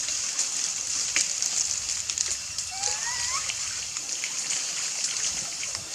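A young macaque swimming and splashing through a duckweed-covered pond, with a short rising call a little past two and a half seconds in over a steady high hiss.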